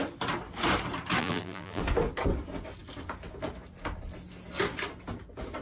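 Brown paper packaging crinkling and rustling as it is pulled out of a delivery packet, followed by the lighter scuffs and taps of a cardboard box being handled, in irregular bursts.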